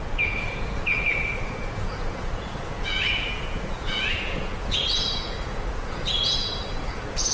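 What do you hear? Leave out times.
A songbird singing in short phrases of clear, repeated whistled notes, including a rapid trill and some high upslurred notes, with pauses between phrases, over a steady background hiss.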